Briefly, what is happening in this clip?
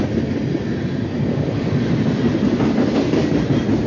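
CSX freight train's tank cars and covered hoppers rolling past at speed: a steady rumble with rapid clickety-clack of steel wheels over the rail joints, the loudness swelling and easing in slow waves as the cars go by.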